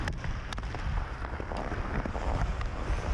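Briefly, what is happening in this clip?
Ice hockey skates scraping and carving on the ice as the player skates, with frequent knocks and clicks of the stick blade on the puck and ice.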